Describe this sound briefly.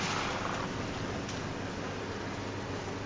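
Cleaver chopping grilled chicken on a wooden chopping block: sharp chops in two quick runs, about a dozen in all, over a steady low hum.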